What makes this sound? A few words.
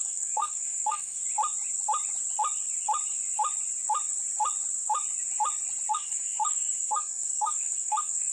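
waterhen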